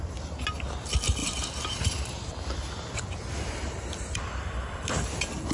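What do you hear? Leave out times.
A few short, sharp clicks and light metallic clinks from a steel thermos and a firecracker being handled and set down in a small hole in the ground.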